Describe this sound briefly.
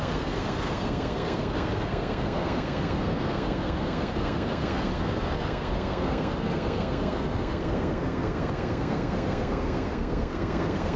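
Wind buffeting the microphone: a steady, loud rushing noise with a heavy low rumble.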